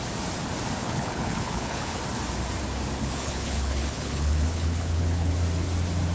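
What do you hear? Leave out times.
Steady rushing noise like wind or moving air.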